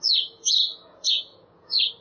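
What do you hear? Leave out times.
A string of different animal calls.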